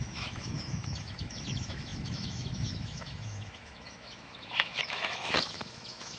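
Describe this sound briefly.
Horse cantering on a sand arena.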